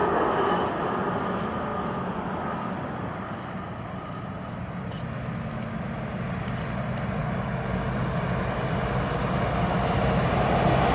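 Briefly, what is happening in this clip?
Peterbilt hi-rail truck's diesel engine running as it tows a gondola car along the track, with steel wheels rumbling on the rails.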